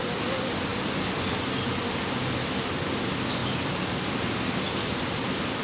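Steady outdoor hiss with the faint hum of Buckfast honeybees around their hives and a few brief, faint high bird chirps.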